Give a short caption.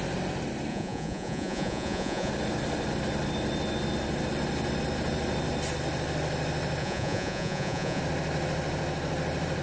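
Heavy truck's diesel engine running, heard from inside the cab.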